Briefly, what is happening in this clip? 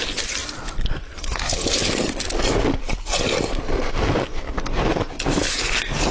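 Crushed ice being scooped with a metal spoon from a glass bowl and crunched in the mouth: a steady run of close, sharp crackles and scrapes.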